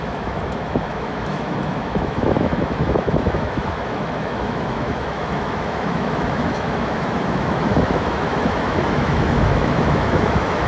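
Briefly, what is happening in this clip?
Steady rumble of traffic on the Sydney Harbour Bridge.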